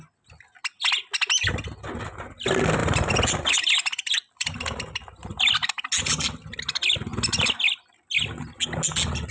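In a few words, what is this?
budgie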